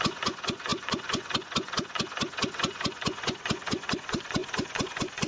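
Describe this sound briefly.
1931 Conord F2 petrol stationary engine running steadily with an even beat, belt-driving a 1937 DC generator. It is turning at a lowered speed, set by a smaller pulley on the dynamo.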